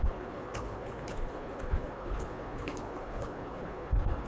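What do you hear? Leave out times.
Computer keyboard keys clicking faintly, in short irregular runs of typing.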